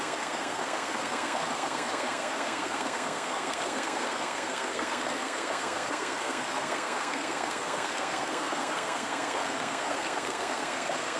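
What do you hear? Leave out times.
Small stream running steadily, with a thin steady high tone above the rush of the water.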